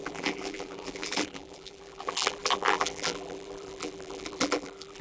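Irregular small clicks and taps of an R65C22 VIA chip being handled and pressed into its socket on a Commodore 1571 floppy drive's logic board, over a faint steady hum.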